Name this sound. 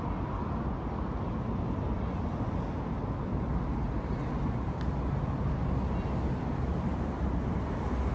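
background rumble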